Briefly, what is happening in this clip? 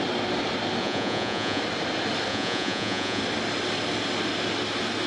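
Boeing 777-300ER's GE90 turbofan engines running at low taxi power.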